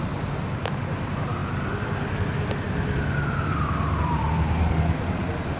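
An emergency-vehicle siren makes one slow wail, rising in pitch and then falling away over about three seconds. A steady low vehicle engine rumble runs underneath and cuts off about five seconds in.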